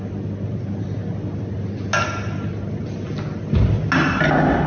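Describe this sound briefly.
Metal kitchenware clanking: a frying pan and tongs handled and set down at a commercial stove.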